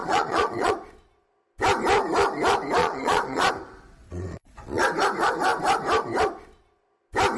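A dog barking in quick, evenly spaced runs of about five barks a second. There are four runs, with short silent gaps between them.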